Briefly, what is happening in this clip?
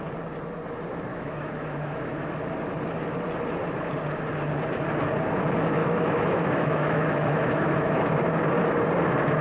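Subway train running, its rumble with a steady whine growing louder.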